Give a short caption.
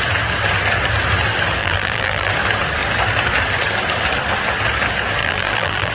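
Model trains rolling along the layout's track: a steady rolling rumble and hiss of wheels and motors.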